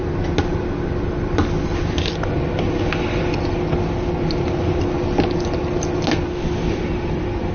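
Small clicks and light rustles of insulated power cables and crocodile battery clamps being handled, the sharpest click about six seconds in, over a steady background hum.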